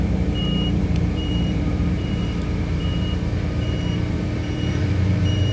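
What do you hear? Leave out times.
Road roller's diesel engine rumbling steadily while its reversing alarm beeps at an even pace.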